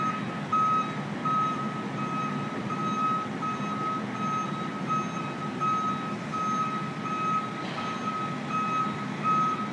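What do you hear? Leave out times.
Backup alarm of a reversing tractor-trailer beeping steadily at one pitch over the low rumble of its diesel engine.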